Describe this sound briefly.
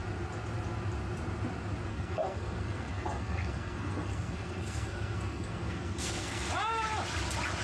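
Chicken wings frying in a commercial deep fryer.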